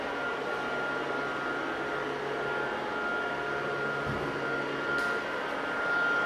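Battery-powered fan motors of several light-up air hover soccer discs whirring steadily, with a thin high whine over the air rush.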